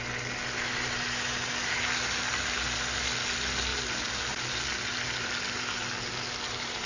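Masala-coated tilapia shallow-frying in hot oil in a pan, a steady sizzle, with a low steady hum underneath.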